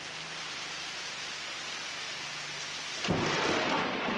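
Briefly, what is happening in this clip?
Steady rain falling on the ground.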